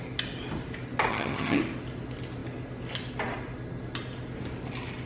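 People chewing food loudly at close range, with wet mouth smacks and clicks coming irregularly and one longer, louder noisy smack about a second in.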